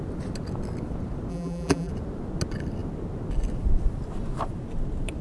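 Small short-handled hoe chopping and scraping into hard, dry earth, giving a few sharp knocks and scrapes at irregular intervals. A low rumble comes in about halfway through.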